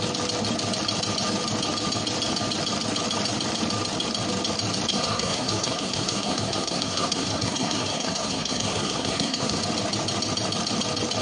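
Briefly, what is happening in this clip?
Bakery planetary mixing machine running at speed with a steady, unchanging hum from its motor and gear drive, the wire whisk beating sponge cake batter in a stainless steel bowl.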